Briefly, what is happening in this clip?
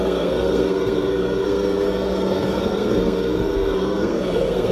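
An RC truck's onboard engine sound system plays a simulated diesel engine running steadily while the truck crawls under power. Its pitch rises and falls a little as the throttle changes.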